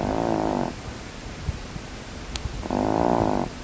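An old cat (over 15) asleep on her back, snoring softly: two snores just under a second long, about three seconds apart, each a breath in, with quiet breathing between.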